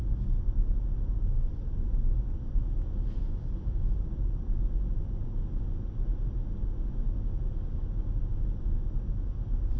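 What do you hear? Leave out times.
Steady low rumble of road and engine noise from a car cruising at highway speed, heard from inside the cabin, with a faint steady high-pitched whine.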